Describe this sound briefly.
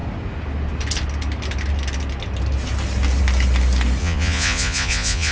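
Aerosol spray can of bumper paint hissing in many short bursts.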